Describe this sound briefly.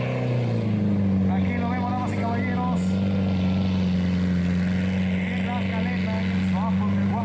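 Four-cylinder engine of a 4x4 off-road truck roaring at high revs as it ploughs through a mud pit.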